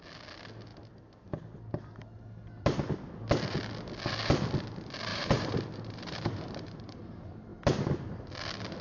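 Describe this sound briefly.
Aerial fireworks display.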